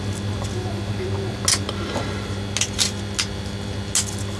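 About five small, sharp clicks of a Benchmade Mini Griptilian folding knife's parts being handled and fitted together by hand during reassembly, over a low steady hum.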